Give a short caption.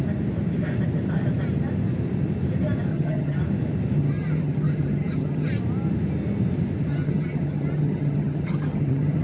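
Steady, loud low noise of a jet airliner's cabin in cruise flight: engine and airflow noise carried through the fuselage, with faint passenger voices murmuring underneath.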